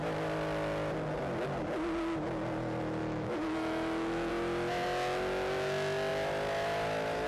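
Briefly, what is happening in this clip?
Stock race car engine under hard acceleration, heard loud from inside the cockpit.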